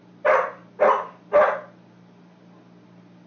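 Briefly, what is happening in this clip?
A poodle barking at its own reflection: about two dozen short, sharp barks in bursts of one to four with pauses between. A faint steady low hum runs underneath.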